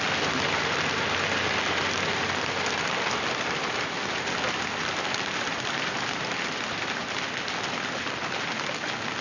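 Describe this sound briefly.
Hail mixed with snow pellets pattering on roofs and ground.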